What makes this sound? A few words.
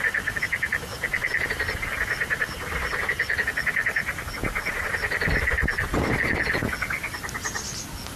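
frog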